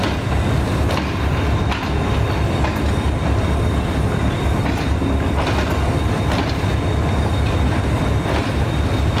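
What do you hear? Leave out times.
Empty Pakistan Railways passenger coaches rolling slowly past on their steel wheels. There is a steady heavy rumble with irregular clicks as the wheels cross rail joints, and a thin steady high tone above it.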